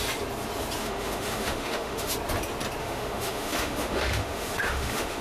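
Rustling and clattering as the opened welding inverter's metal case and wiring are handled and shifted on the bench, with a few sharp knocks in the second half.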